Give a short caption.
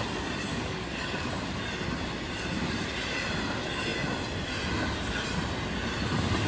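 Freight train's intermodal cars rolling past at speed: a steady, loud rumble of steel wheels on the rails, with faint high tones above it.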